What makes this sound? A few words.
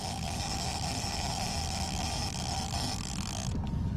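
fishing reel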